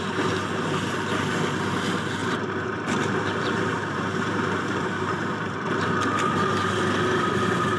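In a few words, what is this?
potter's wheel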